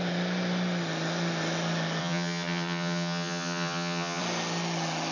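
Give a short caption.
1972 John Deere 4320 hot farm tractor's turbocharged six-cylinder diesel at full throttle on a pull.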